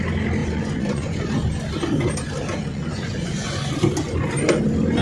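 Vehicle engine and road noise heard from inside the cab while driving: a steady low hum with a few faint clicks.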